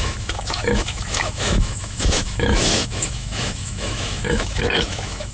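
Domestic pigs grunting in short, irregular grunts. The loudest cluster comes about one and a half to two and a half seconds in, with another strong grunt near the end.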